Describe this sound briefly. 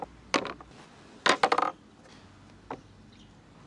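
Planed wooden boards and panels being set down and stacked, knocking against each other in a long series of sharp wooden clacks at irregular intervals.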